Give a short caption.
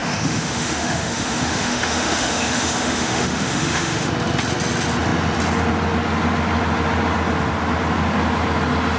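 Caterpillar crawler bulldozer's diesel engine running steadily under work.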